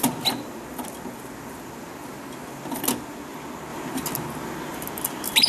Canary Moving In Cage
Recorded a canary using a lapel mic on the cage
cage, canary, field-recording